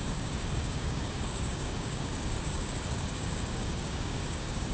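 Steady rushing of water pouring through the open dam spillway gates, an even unbroken noise.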